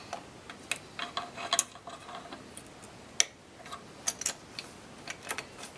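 Light, irregular metal clicks and clinks of a steel muzzle brake being hand-threaded onto an AR-15 pistol barrel, with an adjustable wrench held in the same hand. The sharpest click comes about halfway through, followed by a few small clusters of clicks.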